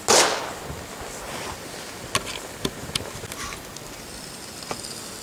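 A firecracker going off with one sharp bang inside a closed laptop, less than half a second in. A few faint ticks follow about two to three seconds later.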